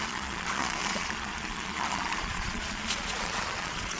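Steady rushing of water flowing from a drainage pipe outlet into a canal, with a few faint splashes from a person wading, over a faint steady low hum.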